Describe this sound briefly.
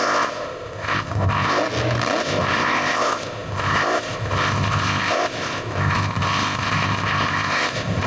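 Mega truck's engine revving hard in repeated surges while stuck in deep mud, its tires spinning and slinging mud; the revs drop off briefly a few times.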